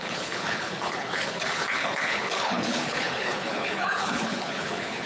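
Background crowd chatter in a large hall, many voices talking at once, with a few sharp knocks; the loudest knock comes about two seconds in.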